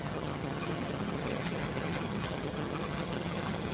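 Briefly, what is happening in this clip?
AnsaldoBreda Sirio low-floor tram running past on its rails: wheel and rolling noise with a steady electric hum.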